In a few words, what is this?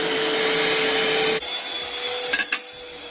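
vacuum cleaner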